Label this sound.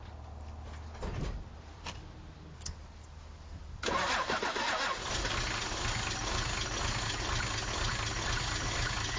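diesel engine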